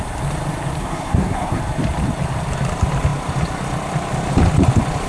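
Motorcycle engine running at low speed, mixed with wind buffeting the microphone, which gusts louder about four and a half seconds in.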